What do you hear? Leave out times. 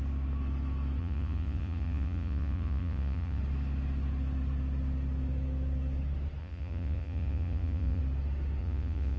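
Ford 6.7-litre Power Stroke turbo-diesel V8 idling steadily, heard from inside the truck's cab.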